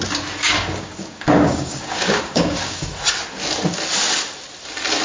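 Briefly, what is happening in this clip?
Cardboard box and plastic packaging being handled.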